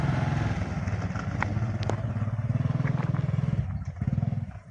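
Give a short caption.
Motor vehicle engines going past at a level crossing, with a steady low engine hum underneath.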